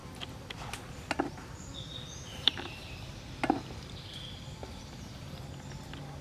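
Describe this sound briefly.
Flies buzzing near the food, with several sharp clicks and taps as a wooden spoon drops chopped aromatics into raw crab shells on a wooden tray.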